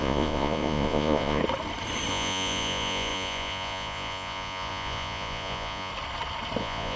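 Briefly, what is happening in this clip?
Underwater sound of a scuba diver breathing through a regulator.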